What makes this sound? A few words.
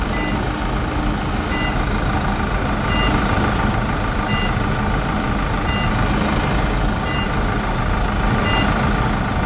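ablation generator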